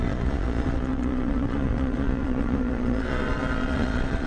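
50cc two-stroke motorcycle engine running at cruising speed in fifth gear, heard from on board under heavy wind rush on the microphone. The engine note is steady, and a higher engine note comes in about three seconds in.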